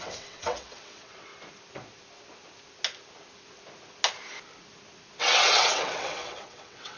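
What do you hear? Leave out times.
Layout tools being handled on a steel layout table.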